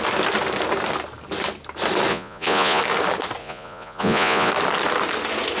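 Plastic vapor-barrier sheeting crinkling and crackling under a small rubber-tyred inspection robot driving across a crawl-space floor. It comes in several uneven bursts, with a couple of sharp clicks about halfway through.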